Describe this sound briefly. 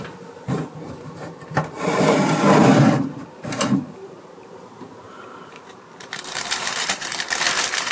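Light knocks and taps in a wooden entrance hall.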